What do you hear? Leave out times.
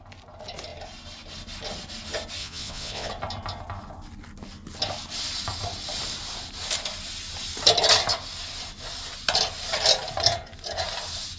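Irregular rubbing and scraping with short sharp knocks.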